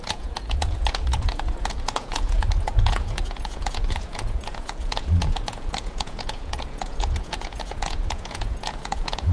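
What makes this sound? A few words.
horse carriage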